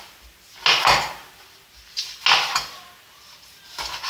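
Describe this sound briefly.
Chef's knife slicing a tomato on a cutting board.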